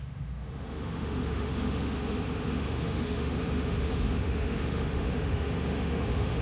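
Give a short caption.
Outdoor ambience of low wind rumble with faint high, steady insect tones.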